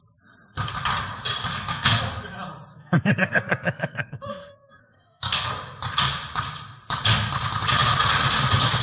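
Paintball markers firing in quick bursts of sharp pops that echo around a large hall, with a denser run of shots in the last couple of seconds.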